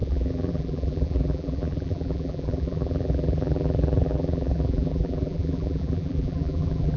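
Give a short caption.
Road traffic.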